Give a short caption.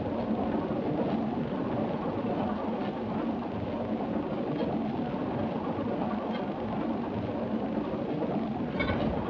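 Steady rumbling noise of a train running.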